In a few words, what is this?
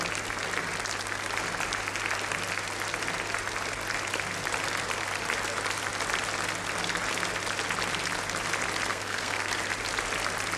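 applause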